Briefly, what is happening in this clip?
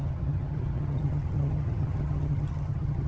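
Steady low engine and road rumble of an RV motorhome on the move, heard from inside the cabin.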